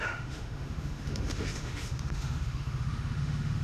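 An engine idling steadily with a fast low pulse that grows a little stronger after about a second, with a few sharp clicks near the middle.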